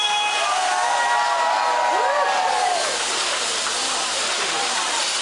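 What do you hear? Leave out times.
Loud steady hiss of steam jets venting from the Man Engine, a giant mechanical miner puppet, with a crowd's voices and calls rising and falling over it.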